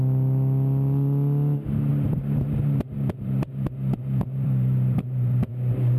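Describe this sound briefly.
Renault Clio Sport 172's 2.0-litre four-cylinder heard right at the tailpipe of its decatted, unsilenced KTEC exhaust: the engine note rises on several pulls, and between them the exhaust crackles and pops in rapid runs on the overrun. Loud.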